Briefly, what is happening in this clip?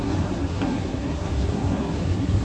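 Komatsu D85EX crawler dozer at work, its diesel engine running steadily under load with the clatter of its steel tracks as it pushes soil and rock with its blade, and scattered knocks throughout.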